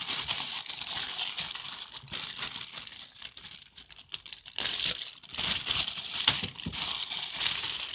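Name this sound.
plastic bag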